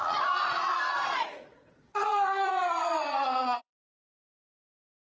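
A person screaming: one long high scream, then a second long scream that falls steadily in pitch and cuts off abruptly about three and a half seconds in.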